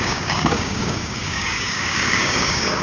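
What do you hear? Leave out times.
Ice hockey skates scraping and carving on rink ice: a steady hiss, with a few sharp clicks of sticks and puck.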